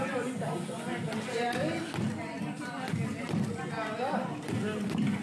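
Boxing gloves smacking a leather double-end bag: several sharp, irregularly spaced hits, the loudest one near the end, over people talking in the background.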